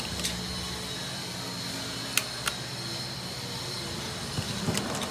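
A few light clicks and taps from a plastic pry tool working at the edge of a smartphone's cracked screen, over a steady background hum. Two sharp clicks come about halfway through and a small cluster near the end.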